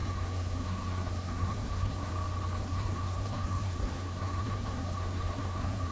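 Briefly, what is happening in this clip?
Electric sander running steadily against wood boards: a constant motor hum with a steady higher whine above it.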